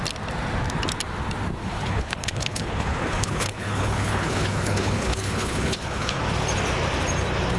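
Road traffic with a steady low rumble that swells about halfway through, and wind crackling on the microphone. Church bells ring faintly beneath it, mostly covered by the traffic.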